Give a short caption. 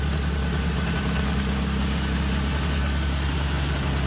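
Turbocharged 2.0 engine of a 1987 Jetta methanol drag car running at a steady speed.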